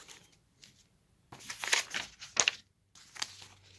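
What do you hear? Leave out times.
Sheets of paper and printed leaflets rustling as they are handled and laid down on a printer lid, in a series of short bursts with a few sharp clicks.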